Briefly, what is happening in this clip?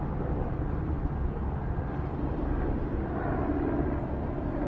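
A steady engine drone with a constant low hum that holds without a break.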